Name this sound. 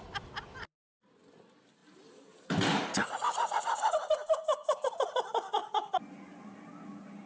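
treadmill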